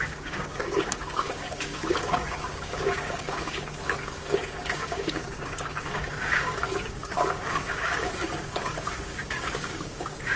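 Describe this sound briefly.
Crushed malt pouring from a plastic bucket into hot water in a mash kettle while it is stirred in, a continuous wet sloshing and rustling: mashing in.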